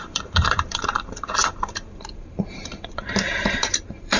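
Light, irregular metal clicks and taps as a small screwdriver and fingers work at the head actuator arm inside an opened 3.5-inch hard drive, with two sharper clicks near the end.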